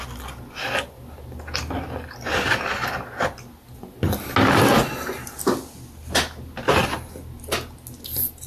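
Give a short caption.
Close-up eating sounds: chewing and wet mouth noises from loco moco in gravy, mixed with irregular clicks and scrapes of a fork and knife against a foam takeout box.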